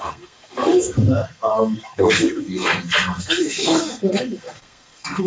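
Indistinct speech, talk that the recogniser could not make out, with short pauses near the start and near the end.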